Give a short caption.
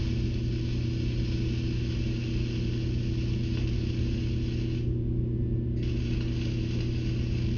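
Electric arc welding of steel angle-iron brackets onto a lawn tractor frame.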